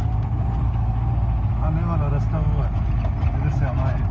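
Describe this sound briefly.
Jeep engine running steadily under load on a rough dirt track, heard from inside the open cab, with a constant low rumble and frequent small rattles.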